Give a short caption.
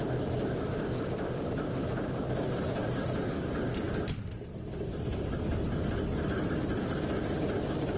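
Diesel engine of a TEM2UM shunting locomotive running steadily, heard in its engine compartment.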